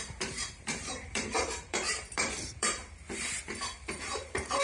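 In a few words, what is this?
cooking pan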